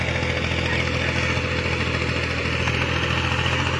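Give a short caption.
Tractor engine running steadily as it pulls a trolley loaded with logs, growing gradually louder as it comes closer.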